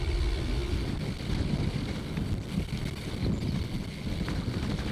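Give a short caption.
Wind buffeting the microphone of a camera on a moving cyclocross bike, a heavy uneven rush that rises and falls, with the rolling noise of riding a gravel forest track underneath.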